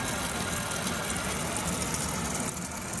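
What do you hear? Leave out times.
Arcade ticket dispenser feeding out a strip of paper tickets with rapid ratcheting clicks, over the steady din of an amusement arcade.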